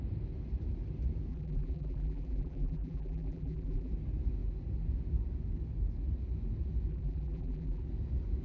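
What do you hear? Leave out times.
Airbus A320 cabin noise: steady engine and airflow noise.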